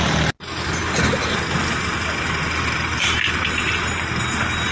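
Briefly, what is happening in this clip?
Tractor diesel engines.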